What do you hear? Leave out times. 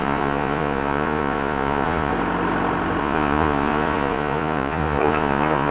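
JCB 3CX backhoe's four-cylinder diesel engine running steadily under digging load while the rear bucket works in stony ground, with several sharp knocks as the bucket strikes stones.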